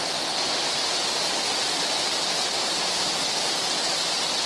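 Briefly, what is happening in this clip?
Heavy rain pouring down steadily into a narrow alley, a constant even hiss of rain on wet pavement and walls.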